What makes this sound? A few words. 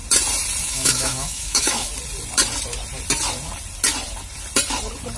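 spatula in pan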